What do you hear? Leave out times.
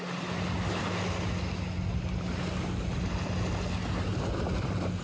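Small sea waves breaking and washing up a sandy shore, with wind on the microphone.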